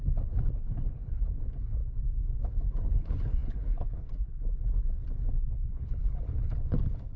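Vehicle driving a forest road: a steady low rumble of engine and tyres, with frequent small knocks and rattles, and wind buffeting the microphone.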